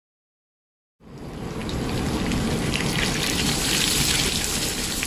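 Soaked dried anchovies (ikan bilis) sizzling in hot oil in a frying pan, starting suddenly about a second in and holding steady with small crackles.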